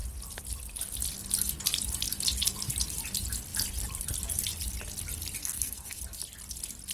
Gießen, Deutschland - Regenrinne Floristenzelt
Early evening, a rainy day. Next to the florist's tent, water trickles from a drain. Recorded with a zoomH4N
Giessen, Germany